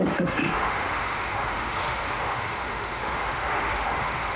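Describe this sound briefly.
Steady background noise coming through an open microphone on a video call.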